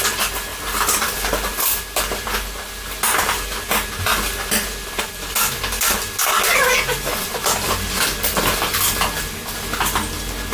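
Scissors snipping and brown packing tape and cardboard crackling as a taped parcel is cut open, heard as irregular faint clicks and crinkles with a short rustle about six and a half seconds in.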